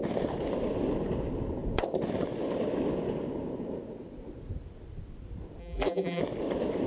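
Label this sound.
rifle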